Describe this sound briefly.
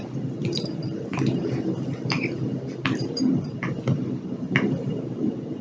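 A miniature pinscher–chihuahua mix and a Pekingese-mix puppy play-mouthing and licking each other: wet mouthing and chewing sounds over a steady low rustle, with about a dozen scattered sharp clicks.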